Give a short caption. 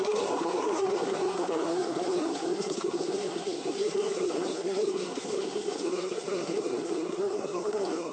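Furnace heating a silica crucible to melt flux into a glaze.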